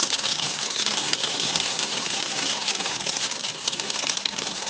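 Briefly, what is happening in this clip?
Heavy rain in a flash-flood downpour: a loud, steady hiss of rain made of countless tiny drop hits, unbroken throughout.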